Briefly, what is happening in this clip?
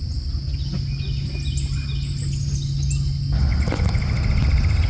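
Swamp ambience: scattered bird chirps over a steady high-pitched drone, with a low rumble underneath.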